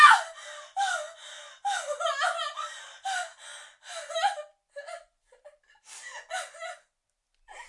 Sad Screams
Young lady heartbroken
crying, DM152, MUS152, sad, screaming